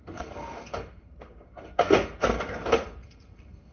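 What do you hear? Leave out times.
Handling noises from plastic drip-irrigation tubing, nozzles and zip ties being worked by hand at a workbench. There are a few short bursts of rustling and clatter.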